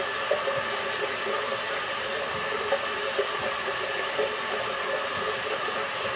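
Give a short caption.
Water tap left running steadily into a sink: a constant, even hiss of water.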